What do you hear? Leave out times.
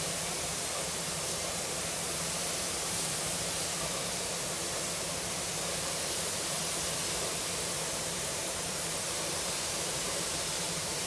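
Compressed-air paint spray gun hissing steadily while spraying car body panels.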